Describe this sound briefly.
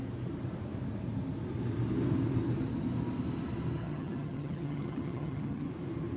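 Waratah A-set electric train leaving the platform.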